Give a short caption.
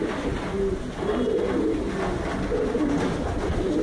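English Carrier pigeons cooing: a continuous run of low, repeated coos.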